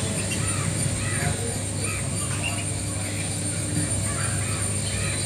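Ducklings peeping: a run of faint, short high calls repeating every half second or so, over a steady low hum.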